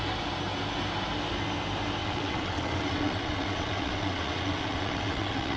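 Steady whirring hum of a Worcester RI gas boiler's combustion fan running, the pre-purge ahead of the ignition spark.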